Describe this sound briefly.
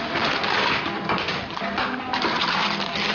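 Thin plastic packaging bag rustling and crinkling as a plastic feeder bowl is pulled out of it.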